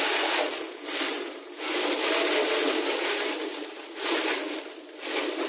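Plastic food-prep gloves crinkling and rustling as gloved hands squeeze and roll sticky rice around a skewered hotdog, coming in uneven swells with short lulls.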